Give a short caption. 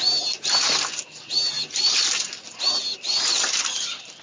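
Tap water pouring onto cupped hands and splashing in uneven bursts.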